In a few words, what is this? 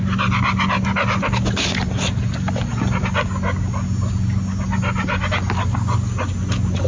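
dog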